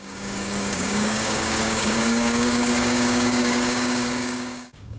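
Countertop blender running, blending dried red chiles with vinegar and spices into salsa. The motor's pitch rises slightly over the first couple of seconds, then holds steady until it is switched off near the end.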